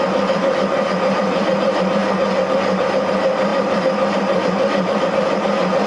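Machine tool running steadily while a half-inch boring bar in a one-inch extension takes a light cut, 50 thousandths off the diameter, in the bore of a cast drive mount. It is a constant hum with a few steady tones and no change in the cut.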